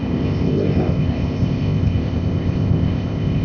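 A steady low mechanical hum with faint high whining tones, from a running appliance motor in the room.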